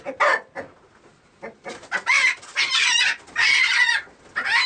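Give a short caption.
Chickens squawking in alarm while being caught off the roost.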